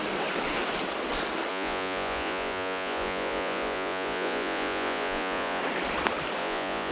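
Small creek's water running over shallow riffles, a steady rush. One light tick about five and a half seconds in.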